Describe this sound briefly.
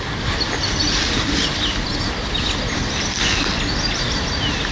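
Small birds chirping in the background, many short twittering calls, with occasional brief rustles of a dog rolling on dry grass.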